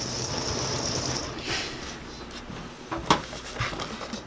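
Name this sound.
mixing bowl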